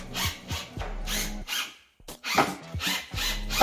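Cordless impact driver driving a 1¾-inch screw down into plywood, running in spurts with a brief stop about two seconds in.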